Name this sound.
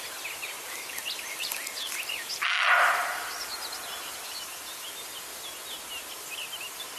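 deer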